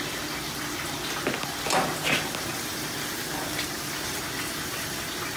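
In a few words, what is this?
stirring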